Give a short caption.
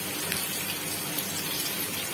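Peppers and tomato sizzling in oil in a frying pan, a steady hiss as the peppers soften.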